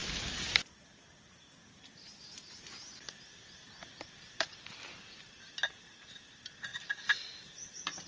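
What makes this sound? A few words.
outdoor ambience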